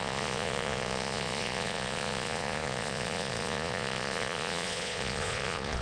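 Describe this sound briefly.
Demolition derby car engines running hard through open exhaust stacks, revving up and down over and over as the cars push against each other in the dirt.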